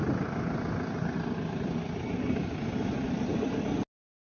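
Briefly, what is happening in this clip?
JCB 524 telehandler's diesel engine running steadily under load while unloading logs.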